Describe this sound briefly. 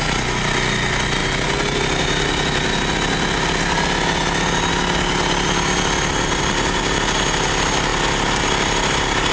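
Mud ATV's engine running steadily as the machine is ridden, heard from on board, its pitch drifting only a little with no hard revving or stops.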